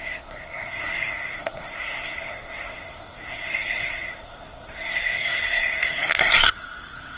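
Stream water heard underwater through a GoPro's waterproof housing: a muffled, wavering hiss that swells and fades in patches over a faint steady hum. Near the end comes a short, loud burst of clicking and knocking, after which the sound drops suddenly.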